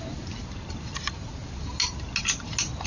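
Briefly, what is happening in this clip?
Scattered small clicks and metallic handling noises as a dart is pushed into a dart rifle and the rifle's breech is worked.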